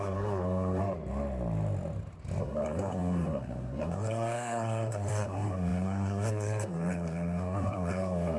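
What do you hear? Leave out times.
Toyota-engined Mk2 Ford Escort rally car running at low revs as it creeps up a ramp, its pitch rising and dipping a little with the throttle.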